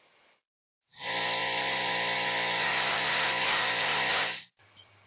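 Paint being sprayed onto a small black model car wheel: a loud steady hiss with a low hum under it, lasting about three and a half seconds and cutting in and out abruptly. Two light clicks follow near the end.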